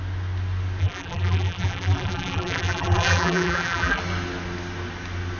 lombok street atmosphere bicycle bells